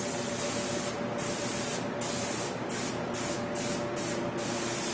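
Airbrush spraying paint with a steady hiss, broken by several brief gaps from about a second in, over a faint steady hum.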